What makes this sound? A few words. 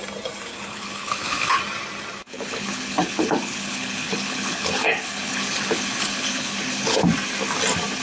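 knife chopping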